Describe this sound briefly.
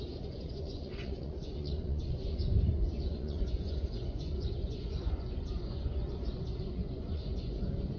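Small birds chirping repeatedly over a steady low background rumble.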